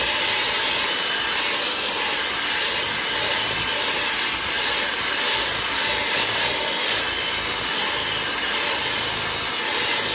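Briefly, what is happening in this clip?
Electric mixer running steadily, with no change in speed.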